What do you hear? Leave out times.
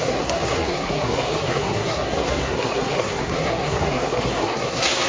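Heavy hail and rain pelting down, a dense steady clatter of countless hailstones striking ground and surfaces.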